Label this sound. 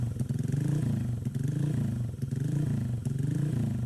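scooter engine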